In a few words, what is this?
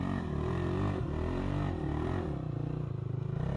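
ATV engine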